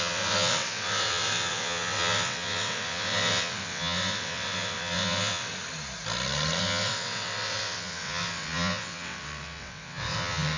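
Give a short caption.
Toyota Land Cruiser 70-series engine revved hard over and over, rising and falling.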